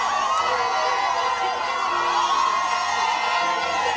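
A large crowd cheering and shouting, many voices overlapping without a break.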